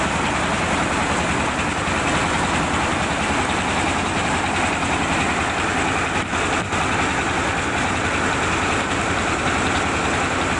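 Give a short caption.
Engine-driven mobile rice mill running steadily under load while milling rice: a constant engine rumble under a dense, even whirring of the milling machinery.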